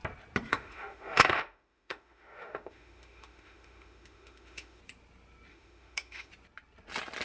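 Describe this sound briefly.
Kitchen handling sounds: a spatula stirring and clicking against a glass bowl of thick green-tea Greek yogurt, and a metal ice-cream scoop clinking as yogurt is scooped onto a ceramic plate.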